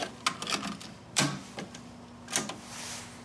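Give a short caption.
Cassette handled and loaded into a Marantz 5220 cassette deck: a quick run of small plastic clicks and rattles.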